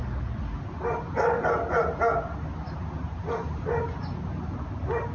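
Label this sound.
dog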